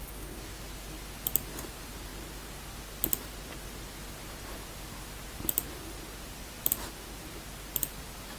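Computer mouse button clicking a handful of times, a second or two apart, with two of the clicks coming in quick pairs; each click places the next point of a polyline. Faint steady room hiss underneath.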